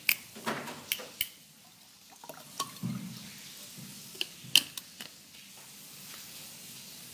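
A small plastic water bottle and a drinking glass being handled at a desk: a string of sharp clicks and light knocks of plastic and glass, with water poured into the glass.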